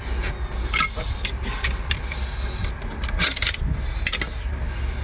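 Metal spoon scraping and clinking against a scallop shell and wok as sauce is spooned onto the scallop: a string of short sharp clicks and scrapes, the loudest a little past halfway, over a steady low rumble.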